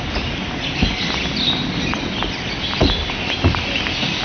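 A small child's footsteps on playground steps: a few separate knocks as each step is climbed. Birds chirp over a steady outdoor hiss.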